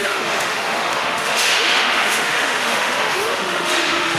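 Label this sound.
ice hockey game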